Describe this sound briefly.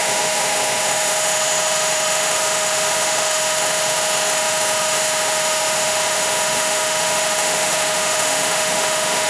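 Simoniz 1800 PSI electric pressure washer running, its jet spraying concrete.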